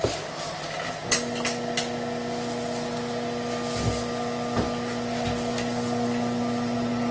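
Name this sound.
blower door fan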